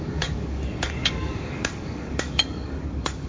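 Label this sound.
blacksmith hammer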